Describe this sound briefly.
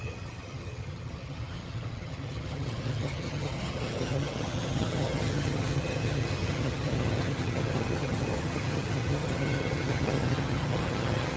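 Freight locomotive's multi-chime air horn sounding two long blasts, a short one and a long one, the standard grade-crossing warning pattern, over the low rumble of a passing double-stack container train. After the horn stops.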